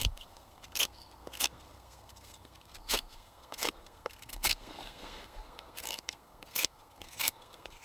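A fixed-blade knife carving shavings off a thin wooden stick: about ten short, sharp scraping strokes, one roughly every second or less, with a brief pause after the third.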